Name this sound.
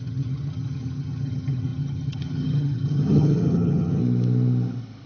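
car engine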